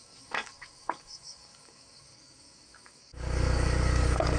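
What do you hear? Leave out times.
A car rolling slowly on asphalt.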